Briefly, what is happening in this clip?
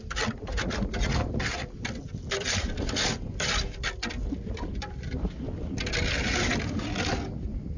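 Irregular scraping and rubbing strokes over a steady low rumble of wind on the microphone.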